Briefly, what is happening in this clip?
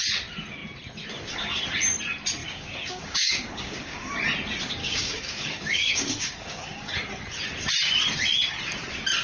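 Young Alexandrine parakeets giving many short chirps and squawks, mixed with frequent sharp clicks and taps.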